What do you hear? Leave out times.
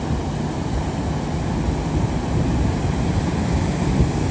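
Small surf breaking and washing up a sandy beach, with wind rumbling on the microphone.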